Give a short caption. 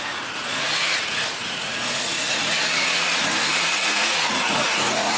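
Off-road dirt bike engines revving up and down in uneven bursts as the bikes climb a steep slope.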